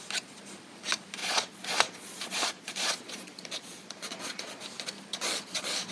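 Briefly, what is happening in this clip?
Colored pencil scratching over sketchbook paper in many short, uneven strokes as an outline is laid in.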